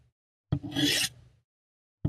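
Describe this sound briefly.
Steel knife blade drawn edge-first across the unglazed ceramic foot ring of a coffee mug, sharpening the edge.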